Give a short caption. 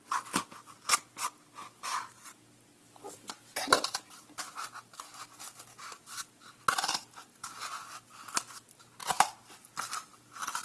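Scissors cutting through a cardboard toilet paper roll.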